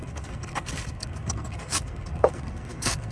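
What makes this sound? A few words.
cleco fasteners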